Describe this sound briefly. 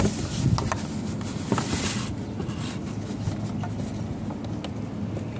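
Rustling and crinkling of a paper gift bag being handled and tipped out onto a wooden table.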